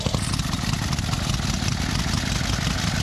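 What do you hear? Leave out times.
Veteran (pre-1919) motorcycle engine running with a fast, even firing beat, just got going after a failed start.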